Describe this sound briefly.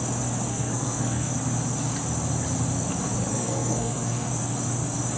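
Insects trilling in a steady, unbroken high-pitched drone, with a low steady hum underneath.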